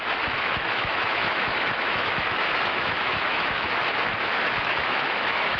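Studio audience applauding steadily, heard through the thin, muffled sound of an old television broadcast recording.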